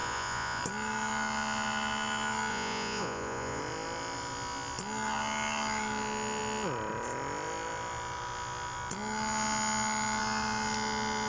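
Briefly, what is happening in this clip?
Small suction pump motor of a rechargeable blackhead vacuum humming with a thin high whine.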